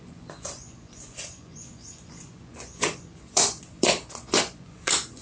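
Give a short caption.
Hands kneading, pressing and stretching soft slime, giving irregular clusters of sticky pops and clicks with short quiet gaps between.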